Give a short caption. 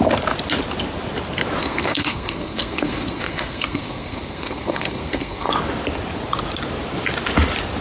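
A person chewing a large mouthful of soft snack cakes with closed lips: faint, scattered wet clicks and smacks from the mouth, a few of them louder.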